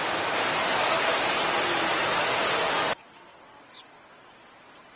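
Heavy rain, a steady loud hiss, which cuts off abruptly about three seconds in. A much quieter outdoor background follows, with one faint short chirp.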